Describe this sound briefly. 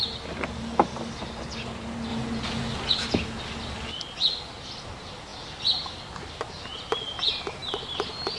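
Birds chirping outdoors with short, high calls throughout.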